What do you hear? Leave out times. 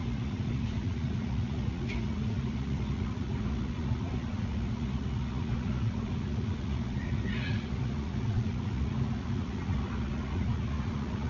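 A steady low hum, with a few faint ticks.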